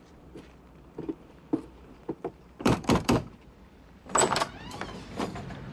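Three quick, sharp knocks on a front door, then about a second later the door opening with a short squeak.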